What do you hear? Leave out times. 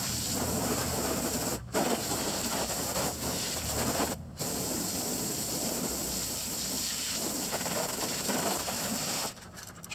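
Hose spray hitting the muddy water and plastic shell of an emptied duck pond as it is rinsed out, a steady hiss of spraying water.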